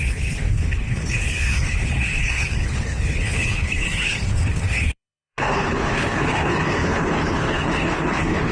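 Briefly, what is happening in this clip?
A scale RC Caterpillar D6T bulldozer crawling and pushing dirt, its electric drive and tracks making an uneven whine.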